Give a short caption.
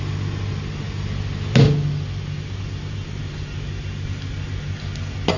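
Steady low hum of an air hose with a clip-on chuck filling a 10.00 R20 truck tyre's tube.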